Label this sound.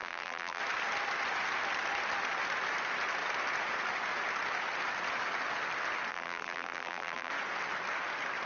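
crowd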